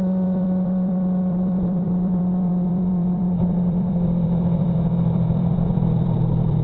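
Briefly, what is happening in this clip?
Motorcycle engine running on the road, its note falling steadily as the bike slows from about 65 to 45 mph.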